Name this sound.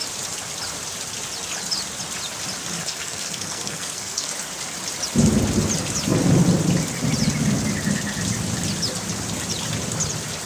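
thunderstorm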